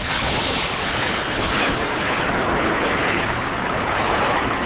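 Loud, steady rush of airflow buffeting the pilot-mounted camera's microphone as the paraglider whirls through a SAT manoeuvre.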